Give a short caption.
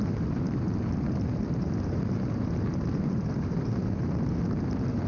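Ultralight trike in flight.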